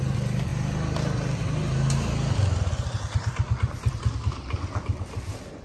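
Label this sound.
engine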